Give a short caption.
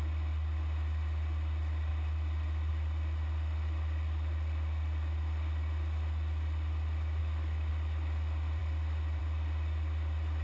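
Cessna 172's piston engine and propeller running steadily in cruise flight, a loud, unchanging low drone heard from inside the cabin.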